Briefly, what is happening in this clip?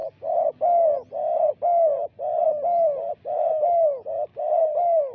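Dove cooing: a steady, rhythmic run of about a dozen short arched coos.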